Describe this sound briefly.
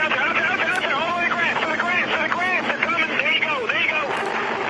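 Race car engines running.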